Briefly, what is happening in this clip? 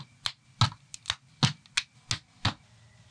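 Unofficial Lego-compatible plastic bricks being snapped together by hand.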